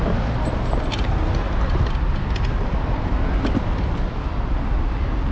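Steady wind and road rumble on a camera mounted to the handlebars of a moving electric scooter, amid city street traffic, with a few light clicks or rattles.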